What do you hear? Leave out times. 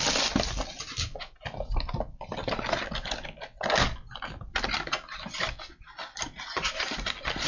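A cardboard trading-card hobby box being torn open by hand and its card packs unwrapped: irregular tearing, rustling and crinkling of cardboard and pack wrappers, with scattered sharp clicks and taps.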